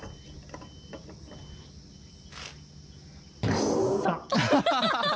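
A person's loud vocal outburst, a startled exclamation with bending pitch, starting about three and a half seconds in and lasting under two seconds, after a quieter stretch of faint clicks and an intermittent high tone.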